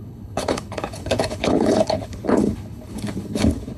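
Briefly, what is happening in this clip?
Handling of a cardboard test-kit box and small capped bottles: scraping and rubbing of the box, with scattered sharp taps as the bottles and box are set down on a wooden workbench.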